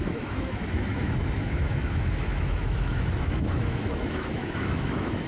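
Strong wind buffeting the microphone: a steady, gusty low rumble.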